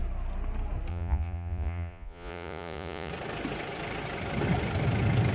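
A low steady rumble with a few faint clicks, then a cut about two seconds in to a broad hiss over the running engine of a Panhard VBL armoured car. The engine's low rumble grows louder near the end.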